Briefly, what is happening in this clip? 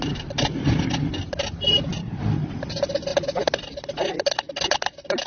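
Rapid, irregular run of sharp knocks and taps from hands-on work on metal parts.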